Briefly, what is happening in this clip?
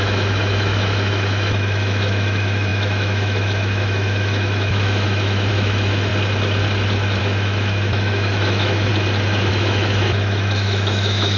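A few light clicks and taps.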